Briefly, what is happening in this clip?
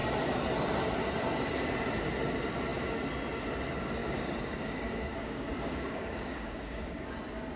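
NYC Subway refuse train of R42 cars rumbling along the rails as it pulls out of the station.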